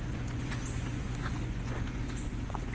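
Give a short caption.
Outdoor ambience at a rain-filled pond: a steady wash of rainwater draining and trickling, with scattered small drips and ticks, over a steady low hum.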